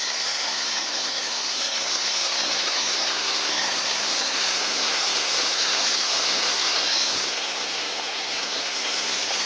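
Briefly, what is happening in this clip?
Shallow stream running over stones.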